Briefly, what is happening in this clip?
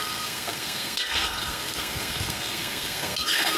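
A metal ladle scraping and knocking on a large metal wok while food stir-fries, and later scooping it into a bowl. Steady frying sizzle runs underneath, and about ten sharp knocks, several of them leaving a short metallic ring, come through it.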